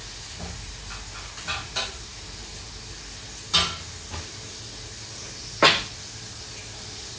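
Kitchen work at the stove: a few sharp knocks and clinks of cookware and utensils being handled, the loudest about four and six seconds in, over a low steady hum.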